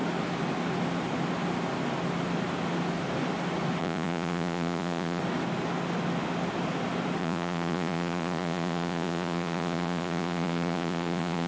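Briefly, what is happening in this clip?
NJ Transit ALP-46A electric locomotive standing close by, its blowers making a loud, steady rush with a low hum.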